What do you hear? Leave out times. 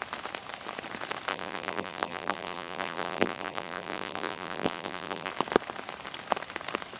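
Rain pattering on fallen dry leaves: a dense, irregular patter of drops, with the odd louder single drop standing out.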